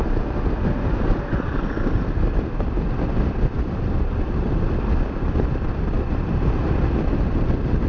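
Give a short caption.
Kawasaki Versys 650 parallel-twin motorcycle cruising at highway speed: a steady rush of wind on the microphone over engine and tyre noise.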